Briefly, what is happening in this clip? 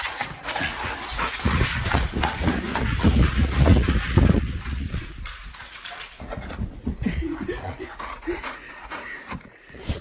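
A Chow Chow dog playing rough at close range: its vocal noises over steady scuffling and movement.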